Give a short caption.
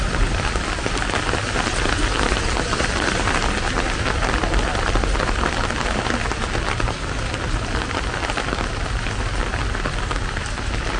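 Steady rain falling on hard surfaces.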